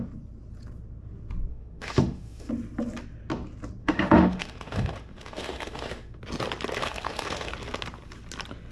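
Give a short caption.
Small plastic packaging bags crinkling in short bursts as beaded jewellery is handled and taken out.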